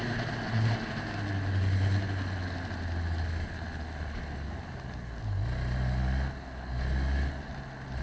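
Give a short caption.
Racing kart engine heard onboard.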